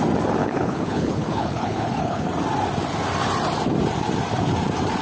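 Motorcycle running steadily on the move, its engine hum mixed with rushing wind noise on the microphone.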